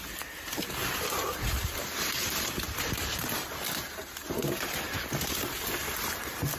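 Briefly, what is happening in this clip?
Footsteps crashing and crackling through thick brush and twigs on a steep uphill climb, in many irregular snaps, with hard breathing close to the microphone.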